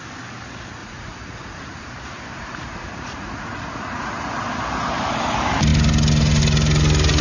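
A pesticide-spraying helicopter flying low and close overhead: loud, steady rapid rotor chop over a low engine drone. It comes in sharply about five and a half seconds in, after a rushing noise that grows steadily louder.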